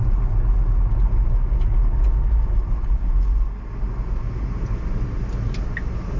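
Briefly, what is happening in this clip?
Car driving through city streets.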